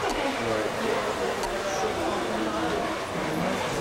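Indistinct voices talking quietly, softer than nearby speech and not clear enough to make out words, with a short click at the very start.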